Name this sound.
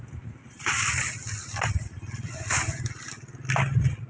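chopping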